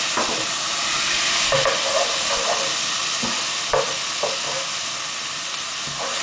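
Chicken strips and spring onions sizzling steadily in hot oil in a pot while being stir-fried. A wooden spoon knocks and scrapes against the pan a few times, sharpest about four seconds in.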